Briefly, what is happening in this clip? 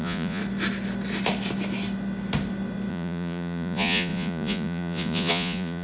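Kitchen knife dicing a frozen red bell pepper on a plastic cutting board: scattered, irregular taps of the blade against the board, over a steady low hum.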